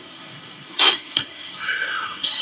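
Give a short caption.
A metal spoon clanks and scrapes against an aluminium pot while stirring cooked rice: a few sharp knocks.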